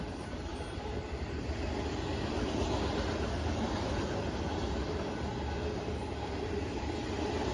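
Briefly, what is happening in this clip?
Norfolk Southern manifest freight train's cars rolling past close by.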